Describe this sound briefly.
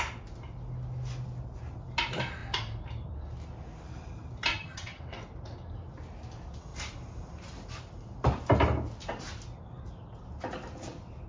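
Scattered clicks and knocks.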